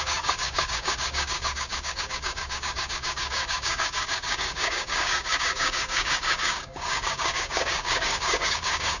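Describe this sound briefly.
Fine-grit sandpaper on a hand block rubbed back and forth in quick strokes over the cast-iron deck of a Renault F7P engine block, taking old head-gasket crud off the surface.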